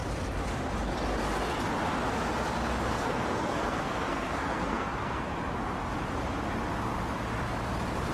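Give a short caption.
Busy city road traffic.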